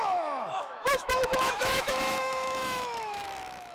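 Stadium crowd cheering and yelling as a cross comes in, led by one long, loud shout that slowly falls in pitch and fades. Sharp claps sound over it in the first couple of seconds.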